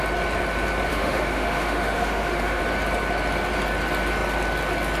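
Class 66 diesel locomotive's two-stroke V12 engine running steadily as the locomotive moves off light along the platform road, with a constant high whine over the engine rumble.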